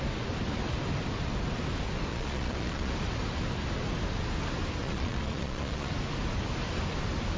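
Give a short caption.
A fast river running over rocks in white-water rapids: a steady, even rush of water with no change in level.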